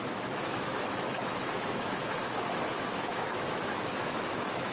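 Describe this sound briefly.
Steady rain falling on leafy foliage, with a few louder single drops standing out.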